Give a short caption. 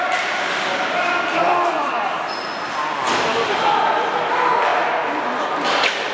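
Ice hockey game in an indoor rink: spectators calling out and shouting throughout, with sharp knocks and thuds of pucks, sticks and players against the boards.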